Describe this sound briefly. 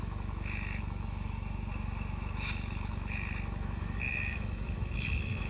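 Tamiya 1/14 scale radio-controlled semi truck driving on asphalt: its electric motor and gearbox whine rises and falls in pitch as it speeds up and slows, over a steady low rumble.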